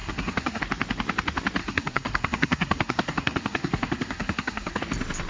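Helicopter rotor chopping steadily, about eight to nine beats a second. A beat with hi-hat ticks comes in near the end.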